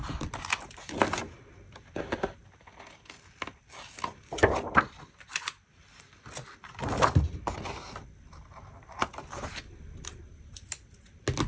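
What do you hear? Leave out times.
Irregular clicks and rustles of paper handling: a planner page is turned over and laid down, and scissors snip a paper floral sticker.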